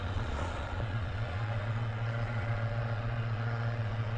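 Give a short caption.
Steady low rumble of distant road traffic, with a faint hum running through it.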